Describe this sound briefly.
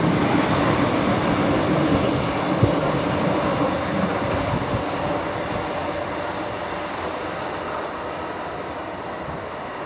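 Electric multiple-unit passenger train passing.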